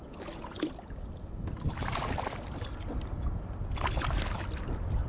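Strong wind buffeting the microphone with a steady low rumble, and choppy water slapping and splashing against a kayak hull in three splashy bursts as a hooked bass is brought alongside.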